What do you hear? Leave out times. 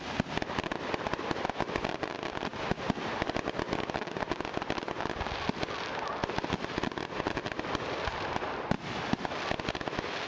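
Aerial fireworks going off without a break: a dense, rapid run of bursting shells and popping and crackling stars.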